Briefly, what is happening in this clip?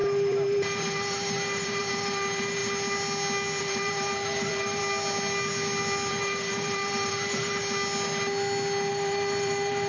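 Spindle of a MAX7 CNC metal milling machine running at steady speed with a constant whine, while a small end mill cuts into a brass plate with a rough cutting noise underneath.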